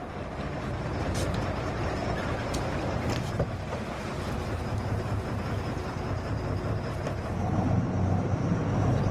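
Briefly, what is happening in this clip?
Sportfishing boat's engines running with a steady low hum, under a hiss of wind and water.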